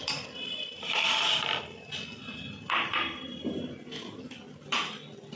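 A spoon clinking and scraping against a glass bowl while pea curry is served: a few sharp clicks and several short scrapes, the longest about a second in.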